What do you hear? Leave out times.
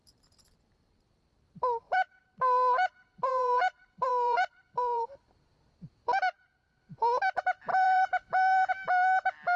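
Short-reed goose call blown in loud, close strings of two-note honks and rapid clucks, in bursts with short breaks, imitating Canada geese to draw in geese flying nearby.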